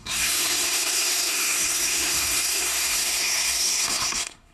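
Cordless drill spinning up and running steadily for about four seconds with a 5.5 mm bit boring a hole through a gloss black plastic side skirt extension, then stopping. The pitch rises briefly as it starts, then holds steady.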